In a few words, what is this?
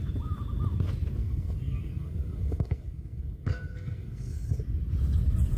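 football kick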